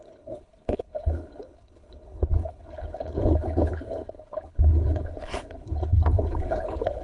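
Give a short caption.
Muffled water sloshing and gurgling heard through a camera underwater, with a steady hum throughout.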